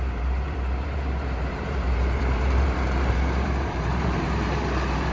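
Large tractor engine running close by with a steady deep drone that swells slightly in the middle and eases near the end.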